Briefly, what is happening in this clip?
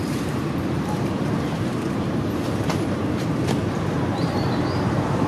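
Outdoor ambience: a steady low rushing background noise.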